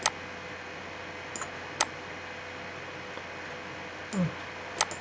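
Computer mouse clicks: three sharp single clicks a second or two apart, with a fainter click between the first two, over a steady low hiss. A short low sound comes just before the last click.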